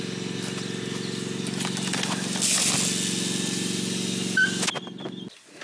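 A steady low mechanical hum that cuts off suddenly about five and a half seconds in, with a brief hiss near the middle and a sharp click just before the hum stops.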